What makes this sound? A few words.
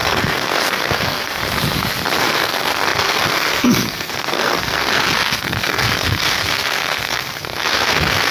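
rain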